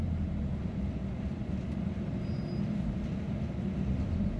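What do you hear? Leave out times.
Cabin noise of a Scania OmniLink CK230UB city bus under way: steady engine and drivetrain rumble through its ZF 5HP504C automatic gearbox, overlaid by the air-conditioning blowers.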